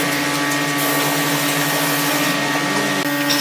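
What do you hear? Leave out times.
Compressed-air spray gun hissing as it sprays finish, the hiss easing off briefly a few times, over a steady hum with several held tones.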